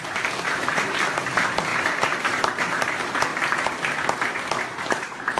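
Audience applause, many people clapping together. It starts suddenly, holds steady, and fades out just before the end.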